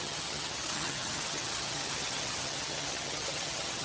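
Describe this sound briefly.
Small waterfall pouring into a rock pool: a steady rushing hiss of falling water.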